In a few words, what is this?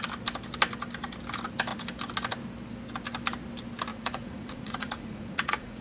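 computer keyboard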